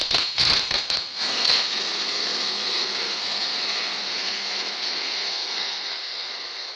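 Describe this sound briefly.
Ground fountain firework spraying sparks with a steady hiss.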